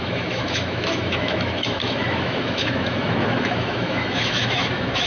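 Screwdriver working the screws of a removed Suzuki Multicab carburetor: scattered small metal clicks, a sharper one about two seconds in, and a quick run of clicks near the end, over a steady background hum.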